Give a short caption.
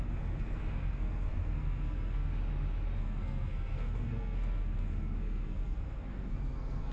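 MAZ-103 city bus under way, heard from inside the cabin: its engine hum and steady road noise.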